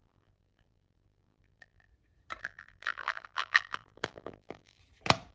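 Small plastic heart-shaped tray box being closed: a couple of seconds of plastic scraping and clicking as the lid is fitted on, then one sharp click about five seconds in.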